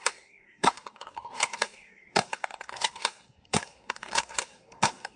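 Toy foam-dart blaster firing again and again, a sharp snap with each shot, some in quick clusters, mixed with the clatter of darts striking plastic toy walkie-talkies and knocking them over onto concrete.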